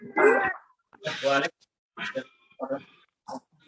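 Short, indistinct bursts of a person's voice over a video-call line, about five separate utterances with brief gaps between them.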